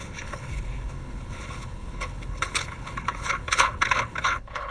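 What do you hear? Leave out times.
Hands handling a small plastic LED video light, a Godox LED64.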